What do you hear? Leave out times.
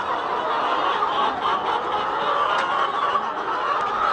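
A large flock of laying hens clucking and warbling all at once in a dense, overlapping chorus.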